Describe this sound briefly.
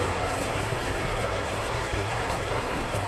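Fingers mixing and squishing rice with dal and mashed vegetables on a plate, a run of faint soft crackles and squelches.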